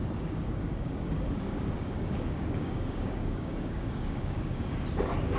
中華路, Dayuan Dist., Taoyuan City - Basketball court
The sound of construction, The plane flew through, traffic sound, bird, Zoom H2n MS+XY